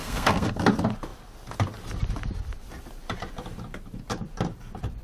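Scattered small clicks and knocks of hands handling test leads, clips and meters on a car battery.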